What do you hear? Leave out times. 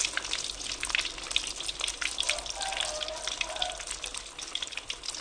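Flour-coated tempeh slices frying in hot oil in a wok.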